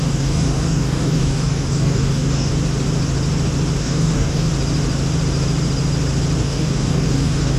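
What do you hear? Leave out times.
Helicopter in flight: a steady drone of engine and rotor that holds level without change, with a faint high whine above it.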